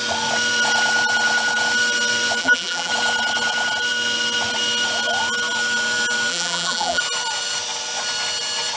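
DeWalt compact router on an X-Carve CNC spinning at high speed and milling through acrylic sheet, a steady high whine. Over it, the machine's stepper motors give shorter tones that start and stop and glide up and down in arcs as the head traces the round cutouts.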